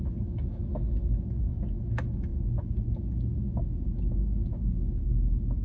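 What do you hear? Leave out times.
A chocolate milkshake being sipped through a straw, heard as faint scattered small clicks and ticks over a steady low hum inside the car cabin.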